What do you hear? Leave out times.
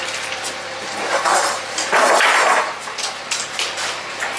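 Metal clinks, knocks and rattles as a cargo strap is handled and hooked around an electric pallet stacker.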